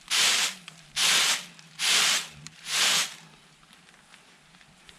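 Threshed rice grain swishing and rattling in a round woven bamboo winnowing tray as it is jerked to toss out the chaff: four rhythmic swishes, a little under a second apart.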